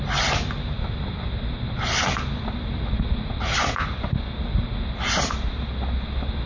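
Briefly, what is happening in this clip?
Sanrenmu LAND 910 Plus folding knife blade slicing through a sheet of paper.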